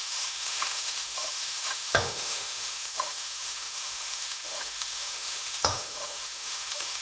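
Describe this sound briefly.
Mixed vegetables sizzling in hot oil in a non-stick wok as they are stir-fried with a spatula, a steady frying hiss with scraping stirs. A few sharp knocks stand out.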